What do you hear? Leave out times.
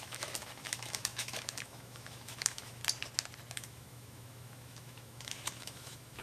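Plastic zip-top bag crinkling and rustling as marinade is poured into it from a bowl, with scattered light clicks and taps over a steady low hum.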